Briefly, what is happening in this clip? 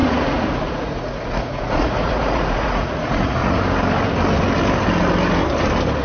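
Diesel engine of a 6x6 Mercedes-Benz off-road trial truck working hard at low speed, its pitch swelling and sagging again and again as the throttle is worked over the obstacles.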